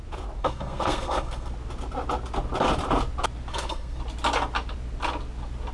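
Irregular clicks and knocks of hard plastic printer parts being handled and fitted, with one sharper knock about two and a half seconds in. The parts are the scanner unit and housing of an Epson WorkForce WF-3640.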